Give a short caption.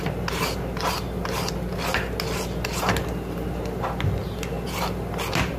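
Handheld vegetable peeler scraping the skin off a cucumber in repeated short strokes.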